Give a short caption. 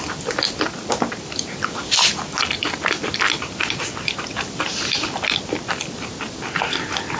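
A person eating soft hazelnut chocolate cake close to the microphone: chewing with many irregular, sharp, sticky mouth clicks.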